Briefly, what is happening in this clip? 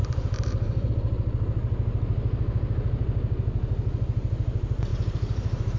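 Yamaha motor scooter engine idling steadily, an even low putter that runs throughout without revving.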